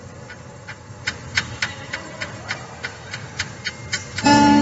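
Soft, even ticks about four a second, then near the end a chord struck on a wooden-bodied resonator guitar, starting suddenly and ringing on.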